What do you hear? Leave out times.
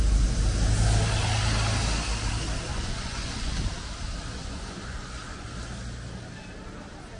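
Street traffic on wet roads: cars and a city bus pass close.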